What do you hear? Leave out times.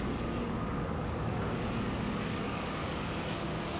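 John Deere combine running steadily while it harvests kidney beans, its engine and threshing drone heard from inside the cab.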